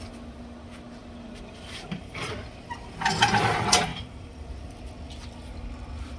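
Steel barrel grill's lid and its hanging hardware being lifted and moved aside: a few light clicks, then a louder scraping metal rattle about three seconds in, over a faint steady hum.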